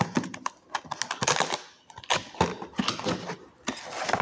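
Cardboard box being handled and opened by hand: an irregular run of light taps, clicks and short scrapes of cardboard as the lid is worked open.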